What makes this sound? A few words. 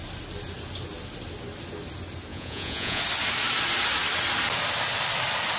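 frying food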